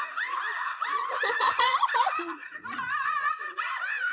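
Loud, high-pitched laughter wavering up and down, with a short dip in loudness about two and a half seconds in.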